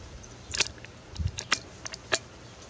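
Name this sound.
clicks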